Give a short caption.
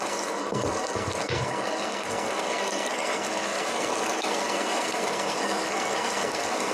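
Spice paste frying in oil in a pan, a steady sizzle, with a wooden spatula knocking against the pan in sharp clicks as it is stirred.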